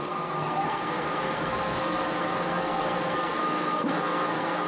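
Replacement draft inducer motor and fan on a Clare Brothers gas furnace running steadily just after start-up: a steady whine over a rush of air, with a faint tone still climbing in pitch in the first second. A single click comes about four seconds in.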